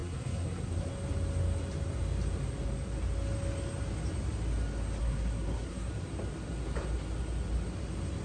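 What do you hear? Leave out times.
Steady low rumble and hum in an airport jet bridge and at the door of a parked airliner during boarding, with a faint, steady high-pitched whine above it.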